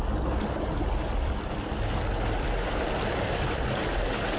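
Steady wind blowing across the microphone over open water, a continuous hiss with a low rumble.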